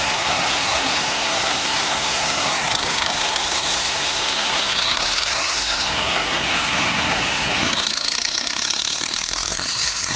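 Massey Ferguson 165 tractor engine running as it tows a loaded trailer past, under a steady hiss; the sound shifts abruptly about three and again about seven and a half seconds in.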